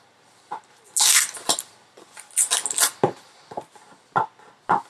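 Plastic air-cushion packing crinkling and rustling as it is pulled from a camera box, in several short bursts, the loudest about a second in.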